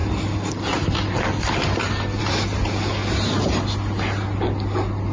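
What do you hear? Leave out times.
Golden retriever puppy tugging at a plush toy on a wooden floor: scattered scuffs and clicks.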